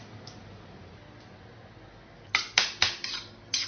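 Metal spoon clicking and scraping against a small stainless steel bowl while diced raw fish is stirred into its marinade, a quick run of sharp clicks in the last second and a half. Before that, only a faint, steady low hum.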